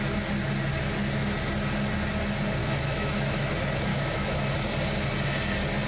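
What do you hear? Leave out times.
Jet engines of an Airbus A320-family airliner running at taxi power as it rolls past, a loud, steady engine noise with a constant low hum.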